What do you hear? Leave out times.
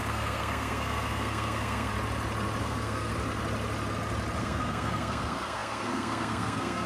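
Tractor engine idling steadily, a low constant hum, under a continuous hiss of heavy rain.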